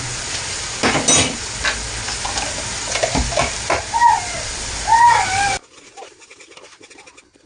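Curry sauce simmering and sizzling in an aluminium pot on a gas hob, with a couple of sharp clinks of the metal spoon against the pot. A few short wavering voice-like cries sound in the background, and the sizzle cuts off suddenly about five and a half seconds in.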